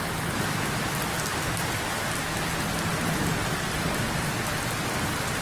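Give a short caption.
Steady rain falling, an even hiss with no break.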